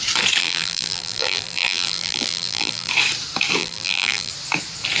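Knife blade digging and scraping into dry, crumbly soil: short gritty crunches about twice a second, with one sharp click about half a second in.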